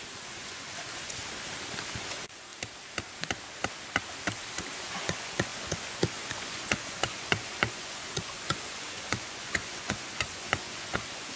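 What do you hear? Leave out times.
Wood fire crackling.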